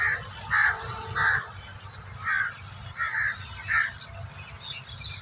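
Crow cawing: six short, harsh caws in two groups of three, faint.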